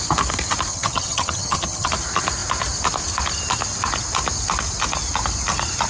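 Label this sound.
horse hooves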